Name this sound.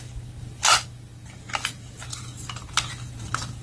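plastic bag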